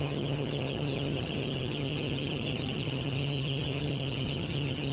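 A large flock of three-day-old broiler chicks peeping continuously, many high chirps blending into one dense chorus, over the steady low hum of the shed's exhaust fans.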